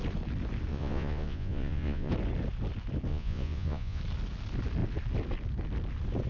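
Strong wind buffeting the microphone: a continuous low rumble with irregular gusty surges.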